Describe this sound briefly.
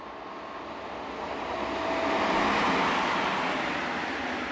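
DB class 120 electric locomotive hauling a double-deck regional train passes at speed.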